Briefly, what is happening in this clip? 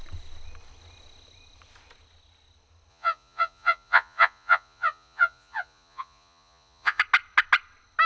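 Turkey yelping.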